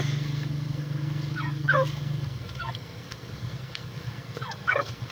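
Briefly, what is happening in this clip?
Grey francolin calling.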